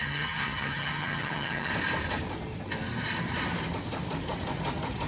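An engine idling with a steady low rumble and a hiss that comes and goes over it.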